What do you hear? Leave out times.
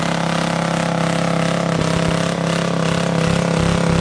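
Homelite rototiller's small air-cooled engine running at high revs under load while its tines dig soil, exhausting through a long custom pipe.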